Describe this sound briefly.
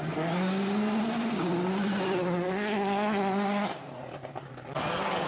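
Rally cars driven hard on a gravel stage. The engine note repeatedly climbs and drops with gear changes and lifts, over the hiss of gravel and loose stones thrown up by the tyres.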